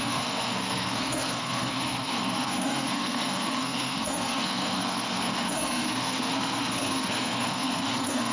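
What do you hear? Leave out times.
William T. Smith coin-operated moving model locomotive starting up as the coin drops and running: a steady whir from its small battery-powered electric motor and gearing.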